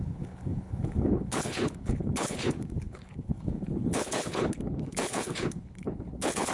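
Gunfire: about six short strings of rapid shots, loud and sharp, coming in clusters between about one and a half and six and a half seconds in, over a low rumble.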